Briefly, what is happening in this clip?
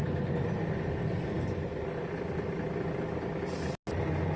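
Mercedes-Benz Citaro city bus heard from inside the passenger cabin on the move: a steady engine drone over road noise, the engine note rising and easing a little.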